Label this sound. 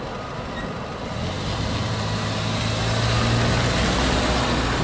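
vehicle engine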